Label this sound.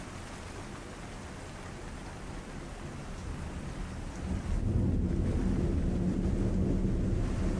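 thunderstorm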